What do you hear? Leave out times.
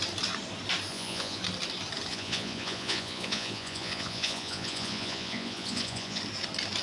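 Scissors snipping through a printed photo sheet: faint, irregularly spaced short clicks and cuts, with the sheet handled and turned between snips.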